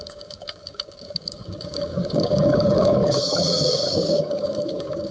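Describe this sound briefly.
Scuba diver breathing through a regulator underwater: a short hiss on each inhale.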